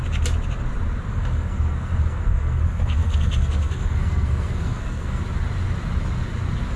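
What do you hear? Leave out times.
A metal scratcher coin scraping the coating off a paper scratch-off lottery ticket in groups of short, quick strokes, over a steady low hum.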